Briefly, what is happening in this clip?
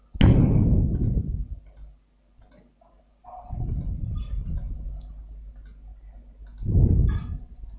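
Computer mouse clicking: a dozen or more short, sharp clicks scattered unevenly, as chart drawing tools are selected and placed.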